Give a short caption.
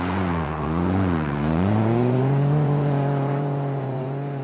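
A rally car's engine revs rise and fall several times as the car comes through the corner.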